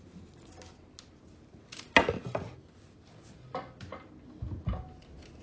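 Objects being picked up and set down on a hard surface: one loud knock about two seconds in, then a few lighter knocks and taps.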